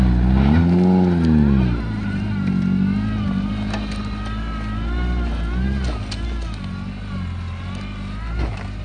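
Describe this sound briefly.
A vehicle engine working hard, its revs rising and falling.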